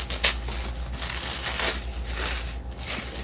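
Thin tissue paper crinkling and tearing in irregular rustles as a wrapped parcel is pulled open by hand.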